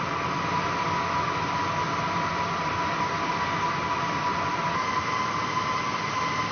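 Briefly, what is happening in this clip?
Circular loom for woven sack fabric running at full speed: a dense, steady mechanical clatter with a constant whine over it.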